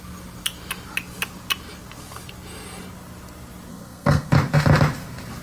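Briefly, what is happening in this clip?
Handling noise of a vinyl record being turned over on a turntable: scattered light clicks.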